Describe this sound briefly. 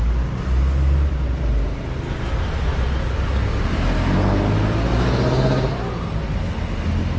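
Street traffic: a steady low rumble of idling and passing motor vehicles.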